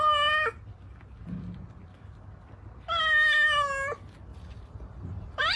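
Young cat meowing twice, each a drawn-out meow of about a second, slightly falling in pitch, a few seconds apart. A short rising sound follows near the end.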